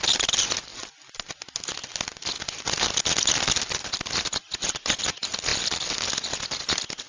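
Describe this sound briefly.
Clicking, rattling and rustling of an Acer Aspire One netbook's plastic casing and screen parts being handled and taken apart by hand during a screen replacement. The sound comes in bursts with brief gaps.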